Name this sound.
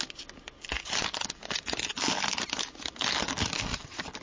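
plastic wrapper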